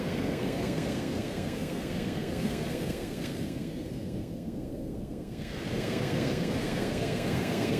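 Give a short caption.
Ocean waves breaking and washing in.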